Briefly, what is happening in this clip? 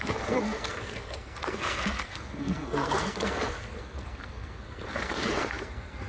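Bare feet wading through shallow water.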